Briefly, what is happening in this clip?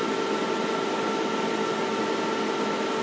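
Steady machine hum with several held tones over an even hiss, unchanging throughout.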